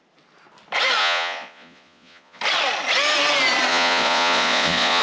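Chainsaw starting up: a short burst about half a second in that winds down in pitch, then from about two and a half seconds in it runs steadily.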